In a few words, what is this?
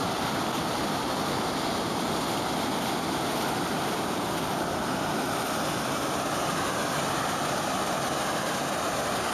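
waterfall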